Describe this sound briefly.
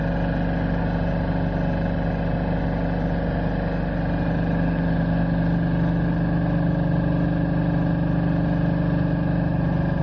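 Kohler diesel engine of a Towerlight VB-9 lighting-tower generator running steadily at constant speed, with a steady hum.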